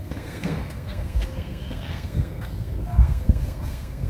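Footsteps and handling noise from a camera being carried on foot: a low, uneven rumble with scattered soft thumps, two of them louder a little past three seconds in.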